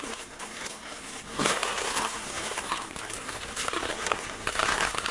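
Packing paper crinkling and rustling as it is unwrapped from around an orchid's roots, a continuous run of crackly rustles with a louder crinkle about one and a half seconds in.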